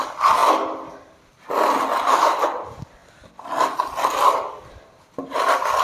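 Steel Swiss trowel scraping across wet gypsum plaster on a wall in four long strokes, about one every two seconds.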